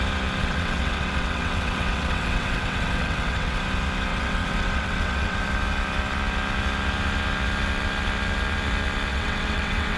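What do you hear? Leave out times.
Kolb FireFly ultralight's engine and propeller running steadily in flight, the pitch dipping slightly and coming back up a few times, over a low rumble.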